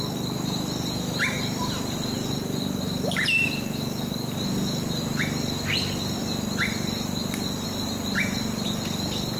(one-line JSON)
{"title": "Villa Tunari, Bolivia - Birds on Villa Tunari", "date": "2007-01-20 17:00:00", "description": "Couple of Birds singing in Villa Tunari", "latitude": "-16.97", "longitude": "-65.42", "altitude": "310", "timezone": "America/La_Paz"}